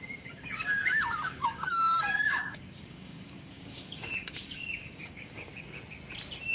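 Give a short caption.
Wild songbirds calling.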